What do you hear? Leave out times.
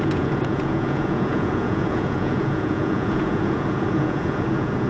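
Cabin noise of a Boeing 747-400 landing.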